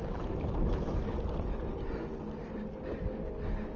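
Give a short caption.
Mountain bike riding over a dirt trail: tyre rumble, wind on the microphone and small rattles and clicks from the bike, over a steady hum.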